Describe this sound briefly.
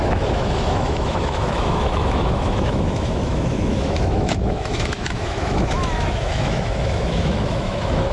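Skateboard wheels rolling on smooth concrete, a continuous gritty rumble, with a few sharp clacks from the board along the way.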